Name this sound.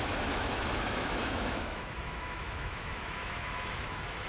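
jet airliner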